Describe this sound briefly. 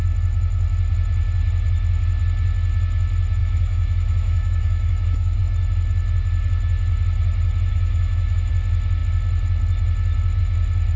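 Steady low rumble of an idling diesel train.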